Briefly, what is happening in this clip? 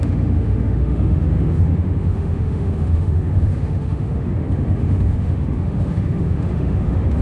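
Steady low engine and road rumble inside the cabin of a moving city bus.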